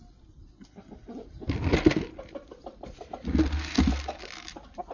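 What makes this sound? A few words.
chicken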